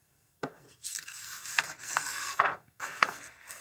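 A page of a hardcover picture book being turned by hand: paper rustling and sliding for about two seconds, starting about half a second in, with a few light taps.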